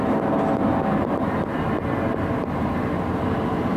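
Steady background hubbub with a string of irregular sharp clicks, about ten in the first three seconds and fewer after.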